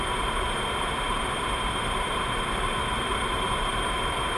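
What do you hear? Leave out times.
Steady flight-deck noise of a C-5 Galaxy in cruise: a constant rush of airflow and engine sound with several steady high whines running through it.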